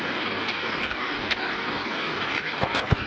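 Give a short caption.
Whitewater river rapids rushing steadily.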